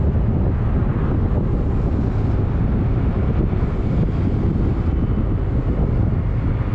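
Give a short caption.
Yamaha MT-09 motorcycle on the move, wind rushing over the microphone.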